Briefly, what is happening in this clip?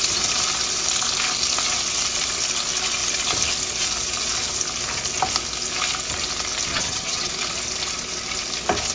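Bacon sizzling in a pan.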